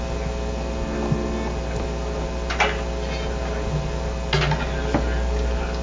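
Low, steady electrical hum from the stage amplifiers and sound system, with a few soft clicks and a couple of faint short low notes.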